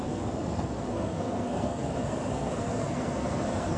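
Car wash blower dryers running, a steady rush of air heard from inside the car, with a faint steady hum in it.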